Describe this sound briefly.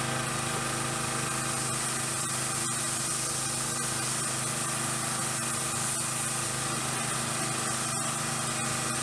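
Pressure washer running steadily, a motor drone under the hiss of its spray as the wand washes down a truck's body.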